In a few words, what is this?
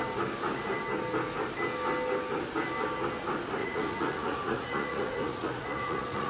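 mini train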